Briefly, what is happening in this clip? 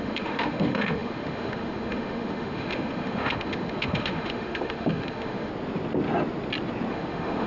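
Water lapping and slapping against a small boat's hull over a steady wash of wind and sea, with irregular sharp knocks and clicks scattered through it.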